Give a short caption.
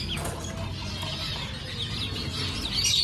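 Caged birds calling: a constant stream of quick, high, falling chirps.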